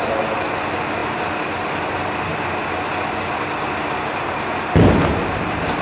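A large firework shell bursting with one deep boom about five seconds in, fading over about a second. Under it runs the steady sound of a Jōsō Line diesel railcar idling at the platform.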